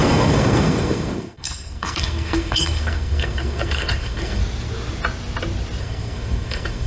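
A rush of wind noise fades away over the first second and a half. It is followed by faint, scattered clicks and light metallic taps of hand tools being worked on a boom pulley block.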